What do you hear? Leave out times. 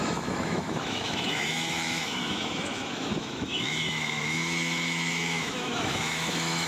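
Small 49cc petrol engine of a mini dirt bike running as it is ridden, its revs rising and falling.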